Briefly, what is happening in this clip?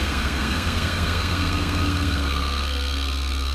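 Tiger Moth biplane's four-cylinder Gipsy Major piston engine running steadily in flight, with wind rushing over the wing-mounted microphone.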